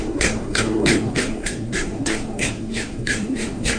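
Hand pepper mill grinding peppercorns, a quick run of scratchy crunching strokes, about four a second, one for each twist of the mill.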